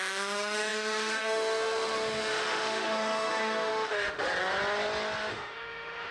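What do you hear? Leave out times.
Hill-climb race car engines revving hard, climbing in pitch through each gear with sharp drops at the gear changes, several times over. The loudness swells and fades as cars pass.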